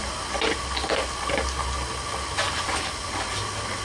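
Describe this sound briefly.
A dog nosing about the floor close by, with scattered sharp clicks and ticks.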